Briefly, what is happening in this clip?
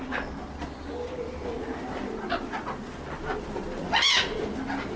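A flock of black-headed gulls calling around the camera.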